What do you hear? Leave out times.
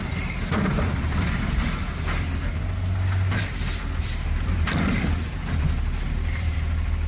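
Garbage truck engine running steadily at a low drone, with a few sharp bangs.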